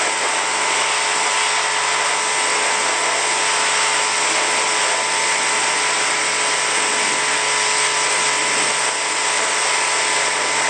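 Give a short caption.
Pressure washer running with its motor hum, its water jet spraying onto a car's engine bay.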